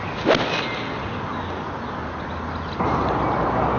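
A golf iron striking the ball: one sharp crack about half a second in, over faint outdoor background.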